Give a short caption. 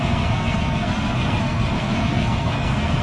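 Freightliner Columbia heavy truck's diesel engine idling steadily.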